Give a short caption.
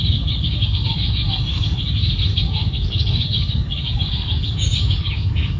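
Forest ambience: a steady high-pitched chorus, with a low rumble beneath and a few short bird chirps.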